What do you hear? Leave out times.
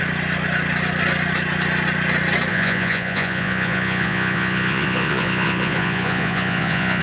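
Honda petrol rotary tiller's small single-cylinder four-stroke engine running steadily under load as it tills soil, with a constant drone.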